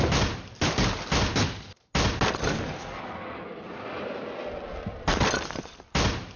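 Gunfire-like bangs: a rapid run of shots for about two seconds, then a steady rushing noise for about three seconds, then a few more shots near the end.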